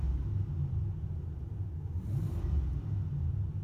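Oldsmobile 307 V8 engine of a 1985 Delta 88 idling steadily with a low, slightly pulsing rumble, heard from inside the car's cabin.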